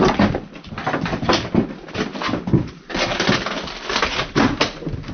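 Footsteps crunching and scuffing over rubble and broken ceiling debris, with a door pushed open. The crunches come irregularly, several a second.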